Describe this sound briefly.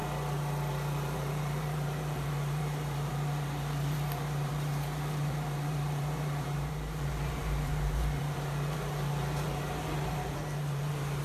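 Steady, unbroken hum of a backup generator running to supply the shop during a mains power cut.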